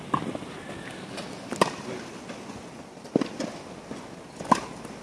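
Tennis rally: a ball struck back and forth with rackets, four sharp hits about a second and a half apart.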